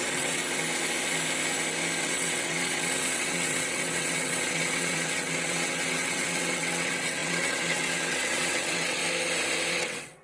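Electric mixer grinder running with its steel dry jar, grinding roasted grains into powder. The motor starts suddenly, runs at a steady high whine for about ten seconds, then stops.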